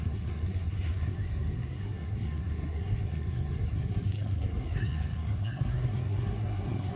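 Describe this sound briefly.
Metra bilevel commuter train at a station platform: a steady low running hum.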